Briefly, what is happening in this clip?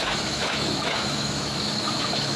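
Steady hiss of aquarium water and filtration.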